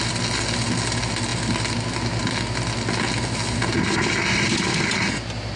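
Console record changer after a 78 rpm record ends: the stylus runs on with surface noise, light clicks and a steady low hum. About three and a half seconds in, the changer mechanism cycles with a clatter lasting about a second and a half, and then it quietens.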